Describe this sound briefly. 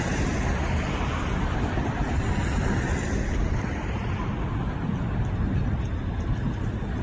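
Steady city street traffic noise, a continuous low rumble with no distinct events.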